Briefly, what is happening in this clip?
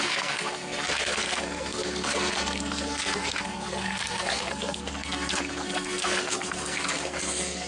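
Small waves lapping and splashing against a rocky lake shore, a steady wash with many irregular little slaps.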